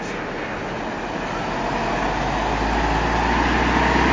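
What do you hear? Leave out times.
Semi-trailer truck driving past.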